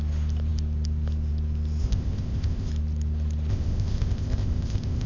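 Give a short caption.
Newborn kitten suckling on a fingertip, making faint, irregular wet clicks and smacks, over a loud steady low hum.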